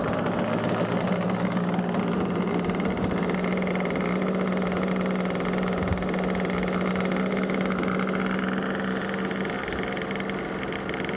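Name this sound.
model airplane engine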